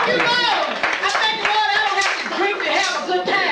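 Hands clapping repeatedly along with a voice coming through a microphone.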